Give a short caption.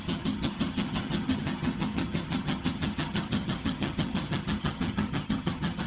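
OO gauge model train running along the track: a fast, even clicking of wheels over the rail joints over a steady low hum.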